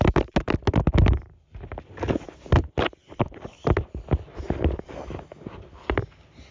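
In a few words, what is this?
knocks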